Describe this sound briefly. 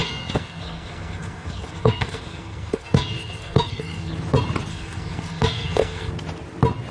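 A basketball dribbled on pavement: about ten sharp bounces at uneven spacing, each with a short ringing ping.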